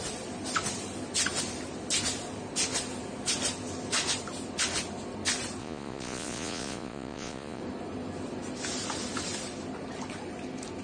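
Red-hot steel dao blade being quenched in a basin of water, hissing and sizzling in a dozen or so short bursts over about six seconds, with a few more near the end. It is the hardening quench of the freshly forged blade.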